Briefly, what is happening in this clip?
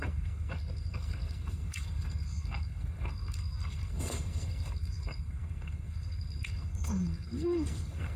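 Close-up eating by hand: chewing with small wet clicks and smacks.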